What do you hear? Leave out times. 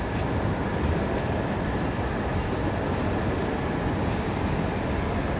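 Airport terminal hall ambience: a steady background of air-handling noise and distant voices.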